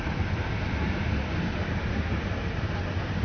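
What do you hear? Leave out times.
Intercity passenger train running at speed, heard inside the carriage: a steady rush of wheels on rails.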